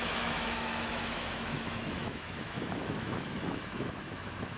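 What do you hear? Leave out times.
GO Transit diesel locomotive running steadily, a low engine hum.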